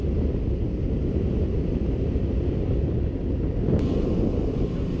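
Wind buffeting the microphone of a camera on a moving speedboat, a steady rumble with the boat's motor running underneath.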